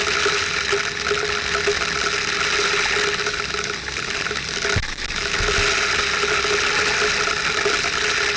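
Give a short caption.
Fire hose nozzle spraying a high-pressure water stream: a loud, steady rushing hiss with a steady hum underneath, and a few brief low knocks from handling.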